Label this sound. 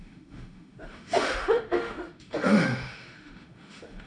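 cough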